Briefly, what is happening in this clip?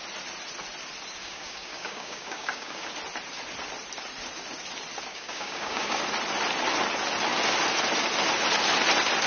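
Rain falling steadily on the garden, lawn and tiled porch as an even hiss of drops.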